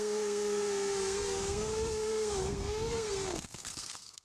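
QAV250 quadcopter's four Sunnysky 2300Kv brushless motors and 5x3 props whining steadily, the pitch wavering slightly with throttle. A little over three and a half seconds in the whine dips and cuts off. Crackling and rustling follow as the quad comes down in foliage.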